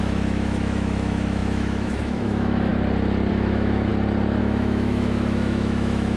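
Cub Cadet riding lawn tractor's engine running steadily while driving over a dirt trail, its pitch dipping briefly about one and a half seconds in.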